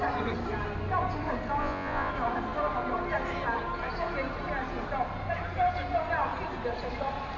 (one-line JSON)
{"title": "National Taiwan Museum, Taipei City - Protest", "date": "2014-04-27 15:48:00", "description": "Opposition to nuclear power, Protest\nSony PCM D50+ Soundman OKM II", "latitude": "25.04", "longitude": "121.52", "altitude": "21", "timezone": "Asia/Taipei"}